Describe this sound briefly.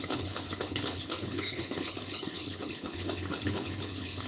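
Wire whisk rapidly beating thick besan (gram-flour) batter in a steel bowl, a steady scrape and clatter of wires against the metal, just after Eno fruit salt has been added so the batter froths and rises.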